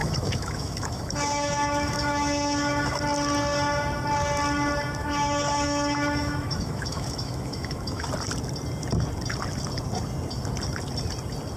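A long horn blast on one steady pitch, starting about one and a half seconds in and lasting roughly five seconds, with a couple of brief dips. A single sharp knock follows a few seconds later.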